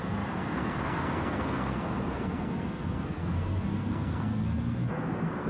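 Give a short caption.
Road traffic and a Tatra tram passing on a bridge.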